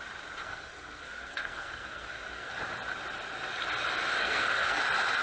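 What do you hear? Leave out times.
Water rushing and splashing against a ute's wheel and body as it drives through a shallow river causeway.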